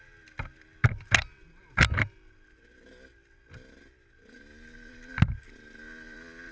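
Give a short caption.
Dirt bike engine revving up and down as the bike is ridden over a rough trail.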